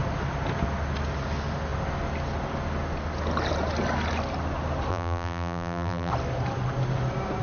Meramec River, Sullivan, Missouri, USA - Meramec River Jon Boat
It is to be expected that if you float an Ozark stream in the summer on the weekend you will have no peace. Sunday is family day on the rivers and things are a bit tamer. In this recording you can hear a jon boat slow down for a family with small children strewn across the river on giant inflatable pool toy animals. It then speeds up passing me though I have knowingly stopped my packraft on a sandbar. This is all followed by a pickup truck overtaking a car on the two lane highway above the river. Note shouts of appreciation for the boat’s wake and the aggressive driving.
Missouri, United States, 21 August 2022, 11:40